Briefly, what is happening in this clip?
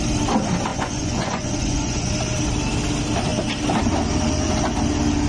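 Backhoe loader's diesel engine running steadily as the backhoe digs.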